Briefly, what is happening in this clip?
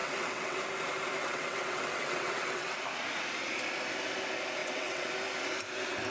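Hot air gun blowing steadily with a faint constant hum, heating a new roller bearing so it expands enough to drop onto a transmission pinion shaft.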